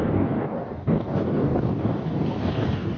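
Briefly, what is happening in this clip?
Wind rushing over the microphone of a moving motorcycle, with the engine running underneath.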